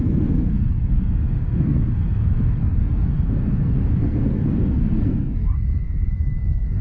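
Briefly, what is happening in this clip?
Airflow buffeting the camera microphone in paraglider flight.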